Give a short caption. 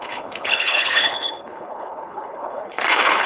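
Gateron Oil King switch box being unpacked: its cardboard sleeve is slid off the plastic tray. A quick run of small plastic clicks comes first.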